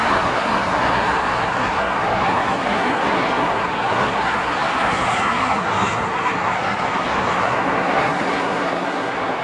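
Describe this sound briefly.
Steady roar of dual-carriageway traffic.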